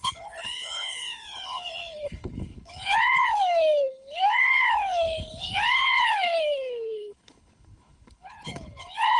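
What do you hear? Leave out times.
A high-pitched voice wailing in long, drawn-out cries that rise and fall in pitch, several in a row with short pauses between them, and low rumbles in the gaps.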